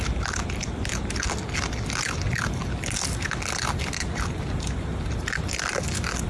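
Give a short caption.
Two raccoon dogs chewing dry kibble, a run of irregular sharp crunches as they bite and chew, over a low steady rumble.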